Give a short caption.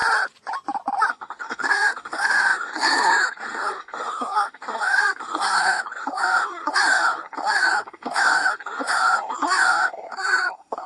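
White-breasted waterhen calling.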